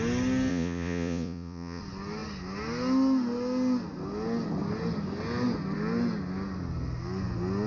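A two-stroke mountain snowmobile engine revving up and down in repeated throttle blips, about once a second, while riding through deep powder.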